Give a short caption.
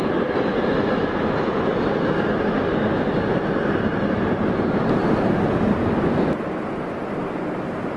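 New York City Subway L train pulling out of an underground station.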